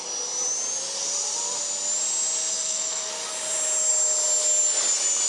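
The 70 mm electric ducted fan of an RC jet-powered hydroplane boat, running at speed with a high-pitched whine. The pitch rises about half a second in and then holds. It is loudest around three and a half to four and a half seconds in as the boat passes close, over a hiss.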